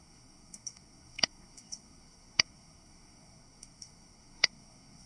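Computer mouse clicking three times, single sharp clicks a second or two apart, with a few fainter ticks between.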